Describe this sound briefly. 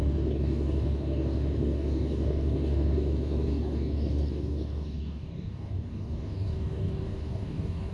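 Heavy diesel engine of a 2011 Peterbilt semi-truck, heard from inside the cab, running steadily under throttle.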